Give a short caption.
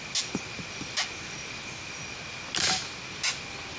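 Sharp knocks, as of something hard being struck. They come first in quick clusters.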